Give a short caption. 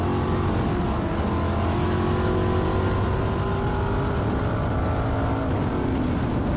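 Dirt-track stock car's engine heard from inside the cockpit, running hard under load.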